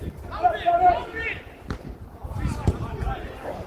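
An indistinct voice calling out, loudest about half a second to one and a half seconds in, over low outdoor background noise, with a single sharp click near the middle.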